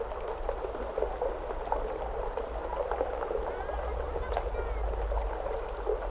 Nerja, Spain: rocks in river
Early spring mountain water rolling small rocks around Nerja, Spain; recorded under bridge, about one minute in vehicle loaded with heavy bass beat passes over...